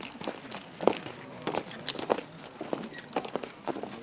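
Footsteps of several people walking, heard as irregular knocks and clicks.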